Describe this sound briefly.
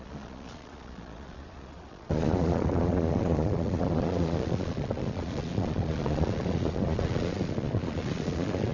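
Boat outboard motor running with water churning and sloshing around the hull.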